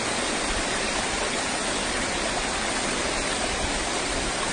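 Shallow river flowing over stones: a steady, even rush of water.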